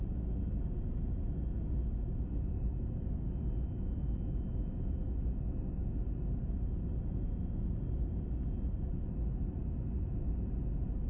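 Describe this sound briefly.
Airliner cabin noise during descent on approach: a steady low roar of engines and rushing air, with faint steady whines above it.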